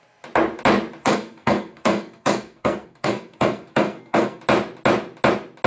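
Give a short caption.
Small PDR hammer striking a tap-down punch with a white tip against a car hood's metal, tapping down the panel during paintless dent repair.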